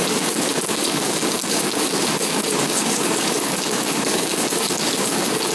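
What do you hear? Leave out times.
Steady rain falling, a constant hiss dotted with the ticks of individual drops.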